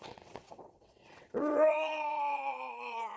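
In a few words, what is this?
human voice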